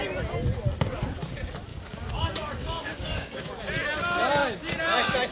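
Voices of players and spectators calling out at a soccer game, with two sharp knocks about a second and a half apart.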